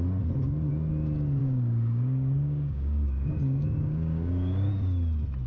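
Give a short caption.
Turbocharged Infiniti G35's VQ35DE V6, heard from inside the cabin, running steadily at rest.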